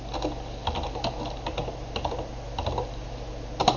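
Computer keyboard keys clicking in an uneven run as a search term is typed, with one louder click near the end as the search is entered. A steady low hum runs underneath.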